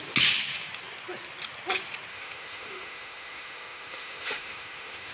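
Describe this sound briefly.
Irregular sharp chopping knocks from a blade cutting at the crown of a coconut palm while it is cleared, about seven blows in all.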